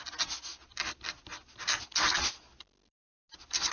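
Fountain pen nib scratching faintly across paper in short cursive strokes, with a brief pause about three seconds in before the strokes resume.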